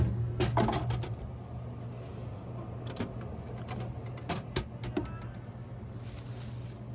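A plastic soda bottle drops into the vending machine's delivery bin with a clatter about half a second in. Single knocks follow as a hand pushes the bin flap and pulls the bottle out. A steady low hum runs underneath.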